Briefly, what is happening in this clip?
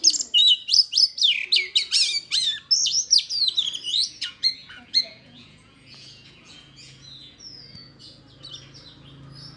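Oriental magpie-robin singing.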